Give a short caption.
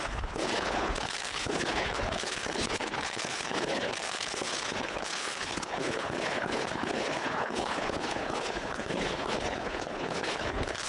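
Winda "Fortune & Prosperity" 138-shot fireworks cake firing in rapid succession: a dense, continuous stream of launch thumps and aerial shell bursts.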